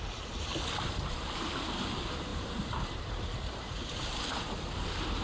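Water spilling in pulses from the metal spine of a book-shaped stone fountain and washing over its pages, with low wind rumble on the microphone.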